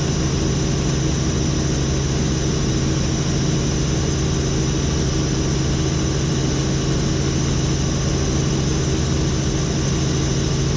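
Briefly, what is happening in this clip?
Helicopter in steady flight, its engine and rotor giving a loud, constant drone with a deep hum that does not change.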